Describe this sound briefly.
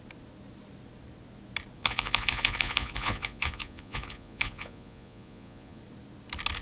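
Computer keyboard keys pressed in rapid runs of clicks, in three bursts.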